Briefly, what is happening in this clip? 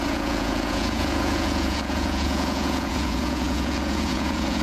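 1928 BMW R 47's 494 cc flat-twin engine idling steadily, freshly started from cold.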